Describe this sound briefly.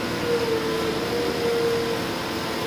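Large horizontal honing machine running while it hones the bore of a 20-inch hydraulic cylinder. A steady machine whine wavers slightly in pitch over an even mechanical hum.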